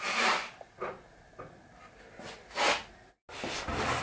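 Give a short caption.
Planed pine boards being shifted against each other on a workbench.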